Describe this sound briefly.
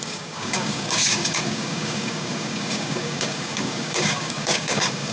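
Lumpia spring rolls deep-frying in hot oil in a wok, a steady sizzle, with scattered sharp clicks of a metal utensil knocking against the wok as the rolls are turned.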